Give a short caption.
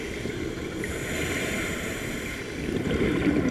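Scuba diver breathing through a regulator underwater.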